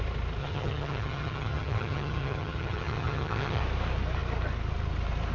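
Mahindra Thar CRDe's diesel engine idling steadily while the vehicle stands still.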